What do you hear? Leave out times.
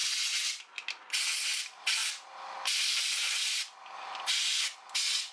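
Bare small electric motor of a cordless mini angle grinder, out of its housing, starting and stopping in about a dozen short bursts.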